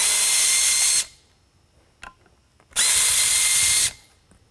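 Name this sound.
cordless drill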